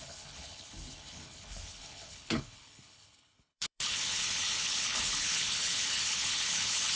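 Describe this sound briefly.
Fuzzy melon strips and dried shrimp sizzling in a hot pan as they are stir-fried with a silicone spatula.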